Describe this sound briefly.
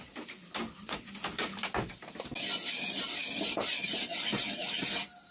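Hand-handling noises.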